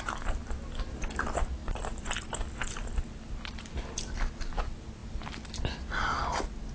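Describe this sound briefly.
Close-miked chewing of a person eating mutton curry and rice by hand, with many short mouth clicks throughout.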